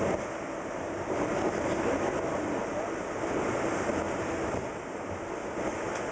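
Steady running noise of a Metrorail train car in motion, heard from inside the passenger car.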